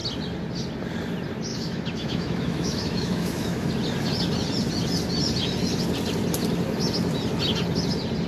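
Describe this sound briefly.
Many small birds chirping in a flock, with quick, high, overlapping chirps throughout, over a steady low background hum.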